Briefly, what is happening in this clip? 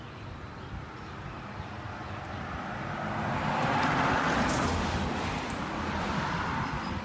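1.5-ton Mitsubishi Electric ductless mini split outdoor unit running with a steady low hum.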